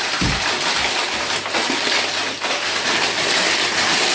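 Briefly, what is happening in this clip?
Baking paper crinkling and rustling as it is peeled off a banana loaf on a wire cooling rack.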